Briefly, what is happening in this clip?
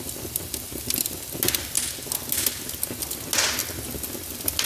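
Log fire crackling: irregular sharp pops and snaps over a low, steady rumble of flames.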